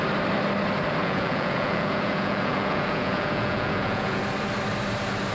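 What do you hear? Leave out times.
A 310 hp John Deere tractor's engine running steadily under load as it pulls a Krone Big Pack 1290 HDP XC large square baler, with the baler working.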